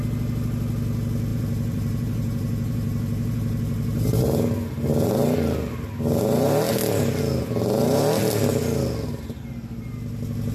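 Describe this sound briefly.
1992 Subaru Legacy RS (BC5) turbocharged flat-four idling after a cold start, through a decat 3-inch downpipe, a 2.5-inch centre and rear section and a Raptor back box.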